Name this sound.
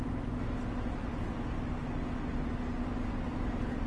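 bus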